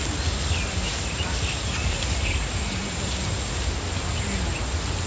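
Open-field ambience: a low wind rumble on the microphone, a steady thin high tone, and faint scattered bird chirps.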